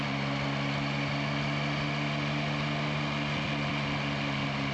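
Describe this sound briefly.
Yamaha Tracer 9 GT's three-cylinder engine running at a steady cruise over a constant rush of road and wind noise.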